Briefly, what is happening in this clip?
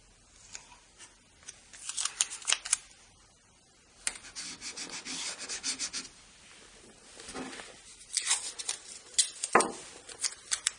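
Hands handling thin wooden strips and blue painter's tape on a wooden workbench: scattered rubbing, tape being pulled and torn, and light knocks of the strips set down on the bench.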